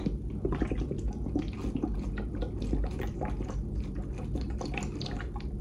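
Drinking water from a plastic bottle: swallowing and the water moving in the bottle, heard as many small irregular clicks.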